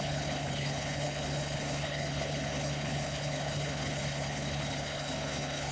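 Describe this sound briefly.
Kubota BX25D compact tractor's three-cylinder diesel engine running at a steady speed while the backhoe and its stabilizers are worked.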